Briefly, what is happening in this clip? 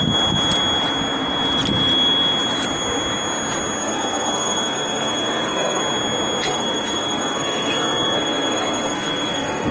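Pointing buzzer of a Ka-band satellite transceiver: a continuous high-pitched tone that shifts slightly in pitch a few times while the antenna is aimed for signal, over a steady background hiss.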